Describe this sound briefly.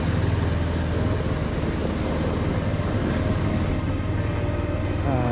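Motorcycle engine running at low revs through a shallow water crossing, with the tyres splashing through water and crunching over gravel.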